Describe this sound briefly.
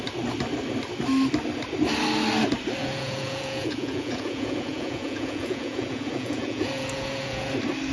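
Original Prusa Mini 3D printer printing: its stepper motors whine in held tones that change pitch with each move, over a steady hiss.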